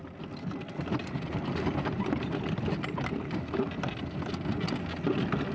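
Small wheels of a homemade miniature toy truck rolling over a rough road: a steady, uneven rumble with scattered small clicks and knocks.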